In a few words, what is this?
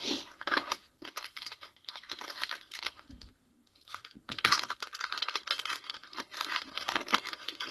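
card pack wrapper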